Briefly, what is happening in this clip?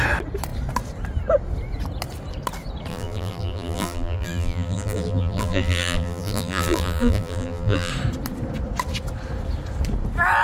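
Pickleball rally: sharp, irregular pops of carbon-fibre-faced paddles striking a perforated plastic ball, and the ball bouncing on the hard court. Brief voices come between the hits.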